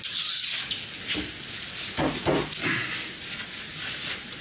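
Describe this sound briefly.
Hands pressing and rubbing a strip of contact-glued EPDM pond rubber onto an aluminium guide rail: irregular scuffing and rustling.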